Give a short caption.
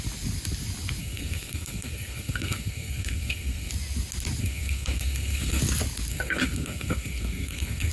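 Wood campfire crackling.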